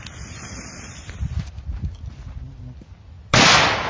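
A Korsar-3 firecracker's lit fuse hisses for about a second and a half. About three and a half seconds in comes a single loud bang, fading over about half a second.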